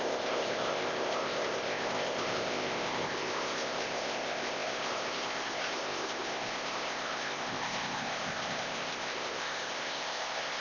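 Lionel O gauge model train running on three-rail track: a LionChief Plus RS-3 diesel locomotive and 1952 aluminum passenger cars pass with a steady mechanical whirring and clatter of motor and wheels.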